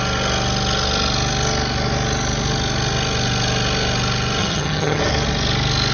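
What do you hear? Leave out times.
Scroll saw running steadily, its blade sawing up and down through a wooden board as script lettering is cut. A steady machine hum with a fast, even chatter.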